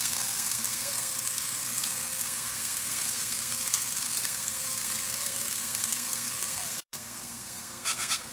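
Scrambled eggs with bacon and peppers sizzling in a frying pan with the heat just turned off, a steady hiss. It cuts off about seven seconds in, then a quieter sizzle follows with a few light clicks near the end.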